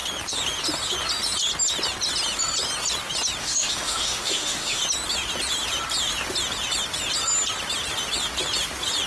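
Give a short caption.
Nestling songbirds begging in the nest: a continuous run of rapid, high-pitched cheeps, with softer, lower call notes scattered through.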